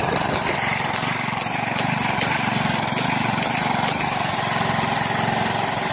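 Gas pressure washer's small engine running steadily under load, with the high-pressure water jet hissing against concrete.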